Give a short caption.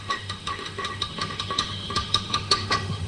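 Quick, glassy clinks and ticks in an irregular patter, growing louder and denser, over a faint steady high tone: a percussive film soundtrack.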